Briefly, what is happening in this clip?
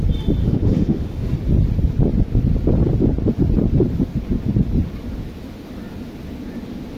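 Wind buffeting the microphone: a low rumble that comes in several gusts, swelling and fading.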